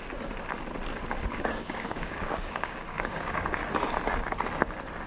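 Mountain bike rolling over a rocky dirt trail: tyres crunching on loose gravel and stones, with many small irregular clicks and rattles from the bike, over a steady low rumble.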